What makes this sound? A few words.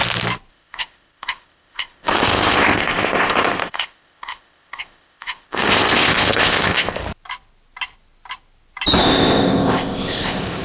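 sound effects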